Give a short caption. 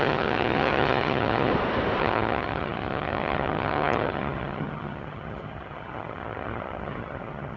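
Airbus A340-600 with its four Rolls-Royce Trent 500 turbofans flying past.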